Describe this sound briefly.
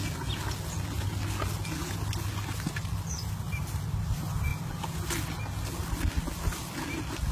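Two horses sniffing and nuzzling each other close by: soft breathing and muzzle sounds over a faint, steady low hum.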